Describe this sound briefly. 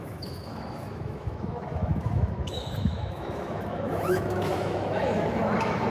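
Badminton doubles rally: sharp, irregular racket-on-shuttlecock hits and short squeaks of court shoes on the court mat, echoing in a large hall, over a background of voices.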